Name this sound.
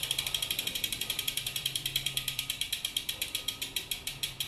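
bicycle freewheel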